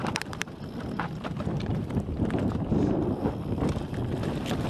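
YT Industries Capra AL Comp mountain bike descending a rocky trail at speed: tyres rolling and crunching over loose stones, with many sharp rattles and knocks from the bike and steady wind on the microphone.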